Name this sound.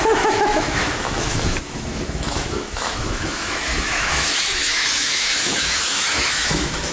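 vacuum cleaner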